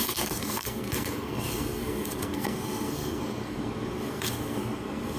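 Foil booster pack wrapper crinkling as the trading cards are slid out, then a quieter stretch of card handling with a couple of single soft clicks.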